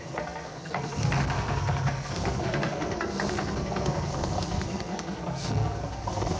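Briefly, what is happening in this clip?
Mirage volcano show erupting: a deep, pulsing rumble with crackling and hissing as steam and gas flames shoot up from the lagoon.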